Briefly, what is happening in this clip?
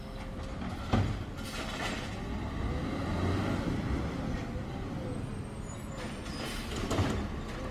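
Garbage truck running as it stops at the curb and pulls forward, a steady engine rumble under a wavering mechanical whine, with three sharp clanks spread through.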